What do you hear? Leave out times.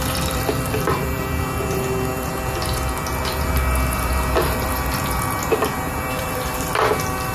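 A steady electrical hum with scattered short, light clicks and taps.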